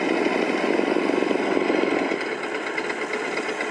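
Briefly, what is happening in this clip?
Simulated engine sound from a SENSE Innovations ESS-One+ sound module in an Axial SCX10 RC crawler, revving up and down with the throttle as the truck drives.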